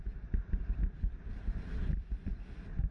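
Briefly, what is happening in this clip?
Motorcycle riding a dirt trail, heard from the bike's camera: engine running under heavy, irregular wind buffeting on the microphone.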